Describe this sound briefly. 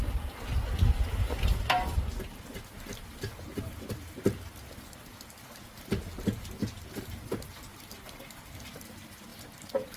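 Metal kitchenware clinking and scraping: a ladle and steel bowls knocking against an aluminium pot as milk is scooped, poured and stirred for curd-making.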